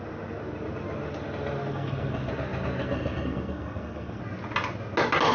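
Hands working a hot glue gun and a handmade garlic-bulb ornament over a faint steady hum, with a short cluster of sharp knocks about four and a half to five and a half seconds in.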